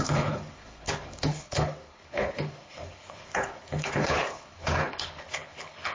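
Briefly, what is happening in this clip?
Hand-worked mechanisms of a 1930s Remington-built Remie Scout portable typewriter.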